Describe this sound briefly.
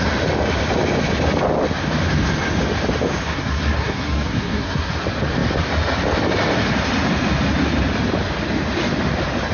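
Freight train of covered hopper cars rolling past: a steady rumble of steel wheels on rail with clickety-clack over the rail joints and scattered knocks and clanks between the cars.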